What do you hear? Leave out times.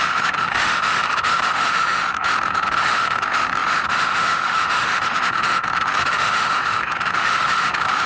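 Mountain bike riding a rough dirt trail: wind and rattling over the bumps, with many small clicks and knocks, and a steady high-pitched whine that holds one pitch throughout.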